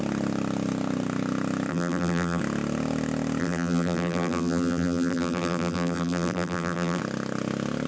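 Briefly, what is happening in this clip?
Quad bike engine revving hard and unevenly, its pitch rising and falling over and over, as the two-wheel-drive quad's wheels spin and churn through deep mud while it is stuck in the bog.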